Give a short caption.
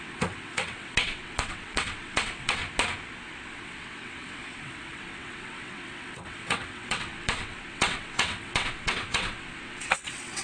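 Claw hammer driving steel nails into a wooden strip.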